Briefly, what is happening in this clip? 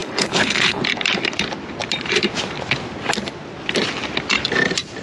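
Zip-line trolley pulleys running along a steel cable.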